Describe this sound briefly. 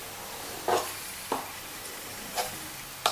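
A knife blade being stroked along a wet whetstone during sharpening. Each pass is marked by a short, sharp click of steel on stone, about five irregularly spaced strokes, with faint scraping between.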